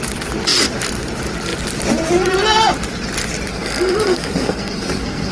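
Rajanpuri goats at a feed trough: one goat gives a bleat a little over one and a half seconds in, and another gives a shorter call about three and a half seconds in. A single sharp, brief noise sounds about half a second in, louder than the calls.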